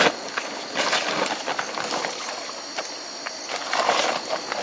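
Irregular rustling and crackling of a plastic sack and flattened corn stalks being handled, with the loudest rustle right at the start and another bout about four seconds in.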